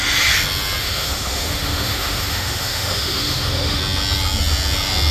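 Electric pet hair trimmer buzzing steadily as it clips a golden retriever's long, thick coat.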